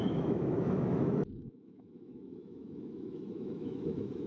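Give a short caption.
Bobsled roller coaster train running along its open trough track: a steady low rumble, heard in several short clips joined by abrupt cuts. Voices are heard beneath it.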